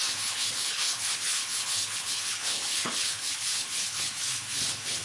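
Whiteboard duster wiping marker off a whiteboard in quick, rhythmic back-and-forth strokes, about five a second, a faint steady scrubbing.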